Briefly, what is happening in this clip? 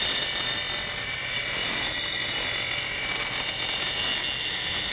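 Steel rotary lawn mower blade being sharpened on a motorized bench grinder.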